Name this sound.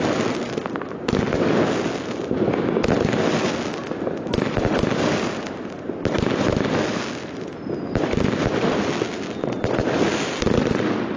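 fireworks battery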